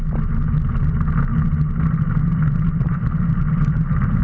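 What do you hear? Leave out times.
Steady rumble of wind and trail noise on a bike-mounted action camera as a mountain bike rolls over a dirt trail, with scattered clicks and rattles from the bike.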